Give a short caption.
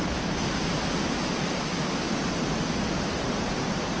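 Elephant Falls, a large, wide waterfall, pouring: a loud, steady rush of falling water.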